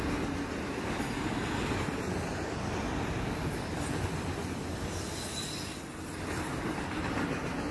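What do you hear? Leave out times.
Autorack freight cars rolling past close by: the steady rumble and rattle of steel wheels on rails.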